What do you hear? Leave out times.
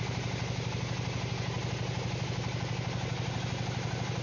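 Band sawmill machinery running steadily with a low engine-like hum.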